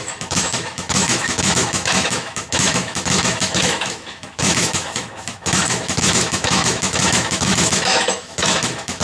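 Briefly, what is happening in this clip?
Speed bag being punched, rattling against its rebound platform in a fast run of sharp knocks, with a few brief breaks. The puncher says he has had the bag only a week and hasn't got the rhythm fully down yet.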